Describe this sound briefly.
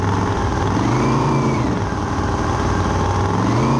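Big-block Chevrolet V8 of a superstock race boat, heard onboard, running at low revs.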